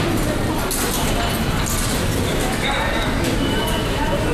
ticket machines been used in heavy traffic in the early afternoon, a walk thru to the subway platform
cityscapes international: socail ambiences and topographic field recordings